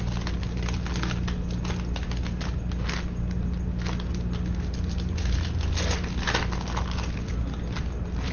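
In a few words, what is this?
foil wrapper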